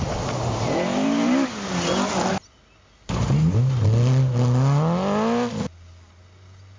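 Rally car engines on a gravel stage. First one car's engine runs hard and revs up and down as it approaches. After a short break, a Renault Clio rally car's engine revs up steadily, climbing in pitch, as it slides through a gravel bend. About five and a half seconds in, the engine sound drops away to a quiet low hum.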